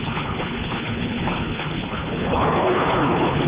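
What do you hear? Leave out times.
Steady mechanical running of dairy milking equipment in a milking stall, with faint ticks.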